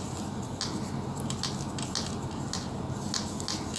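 Metal crochet hook working yarn, giving faint, irregular little clicks and ticks as it catches and pulls loops through.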